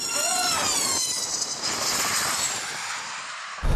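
High-pitched whine of a racing camera drone's electric motors, falling steadily in pitch over the first two seconds as it flies past, then fading into a steady rushing noise.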